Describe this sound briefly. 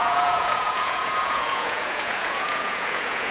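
Audience applauding in a large hall.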